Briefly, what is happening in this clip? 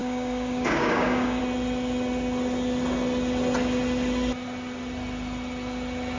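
Hydraulic press's motor and pump humming steadily.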